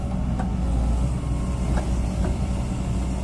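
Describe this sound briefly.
Doosan DX140W wheeled excavator's diesel engine running steadily while the arm and bucket dig earth.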